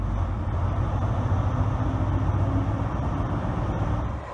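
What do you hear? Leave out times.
Class 43 HST diesel power car running at a station, a steady low engine drone.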